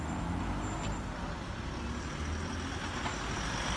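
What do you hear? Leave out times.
Road traffic on a town street: car engines and tyres running past, with a steady rumble throughout.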